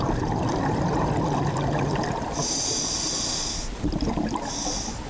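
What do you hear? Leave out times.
Underwater recording of a scuba diver breathing through a regulator.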